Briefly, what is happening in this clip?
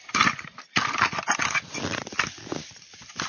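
Metal parts of a Bajaj three-wheeler carburetor clinking and knocking together as they are handled in a plastic basin of petrol.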